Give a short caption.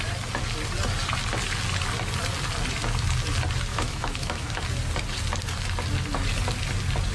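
Eggs sizzling and crackling in oil in a black frying pan while a steel spoon scrapes and presses against the pan to spread the yolks.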